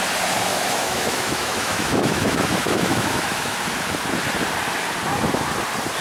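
Wind rushing over the microphone, with stronger buffeting gusts a little over one and a half seconds in.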